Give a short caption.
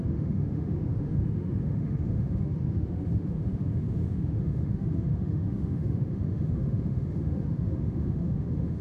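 Jet airliner in flight heard from inside the cabin: a steady, low-pitched rush of engine and airflow noise with no change in level.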